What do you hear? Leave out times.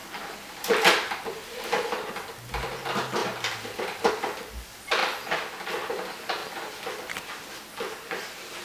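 Irregular clacks and knocks as a pug puppy bites, paws and jostles a Mint robotic floor cleaner on a tile floor, its plastic body knocked about. A faint steady hum runs underneath.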